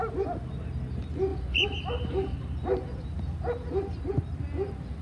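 A dog barking over and over, about two short barks a second. Just under two seconds in there is a single sharp knock with a brief high tone after it.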